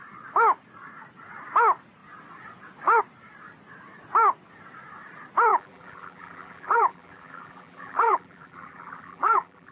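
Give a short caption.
A bittern giving a long series of short, harsh calls, each dropping slightly in pitch.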